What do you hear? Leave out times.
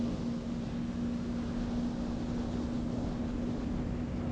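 Jet ski engine running at a steady speed with a constant whine, over rushing wind and water noise.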